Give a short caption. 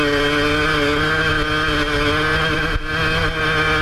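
2006 KTM 200 EXC two-stroke enduro motorcycle engine revving up.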